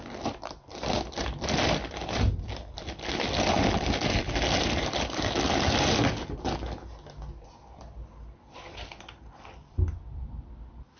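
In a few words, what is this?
plastic bag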